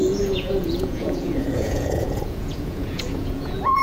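A tabby kitten gives one short, high meow near the end, held level and then dropping in pitch as it stops.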